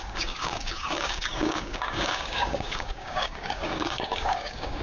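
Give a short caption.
Ice crunching and cracking between teeth as matcha-coated ice is chewed, a dense run of irregular crunches, with a metal spoon at times scraping the steel bowl.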